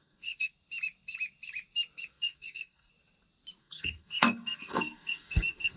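A run of short, high whistled chirps, two or three a second, pausing briefly in the middle and then starting again, over a steady high insect trill. A few low knocks sound around the middle.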